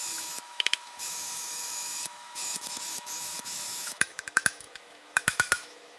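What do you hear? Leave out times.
Cordless power tool, with a long bar reaching into a cylinder bore, run against a seized piston in a Chevrolet 454 big-block.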